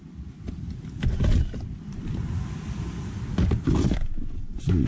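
Fishing gear being handled in a car's back seat: knocks and clatters of rods and a bucket being moved, a couple about a second in and the loudest pair about three and a half seconds in, over a low rumble of handling noise.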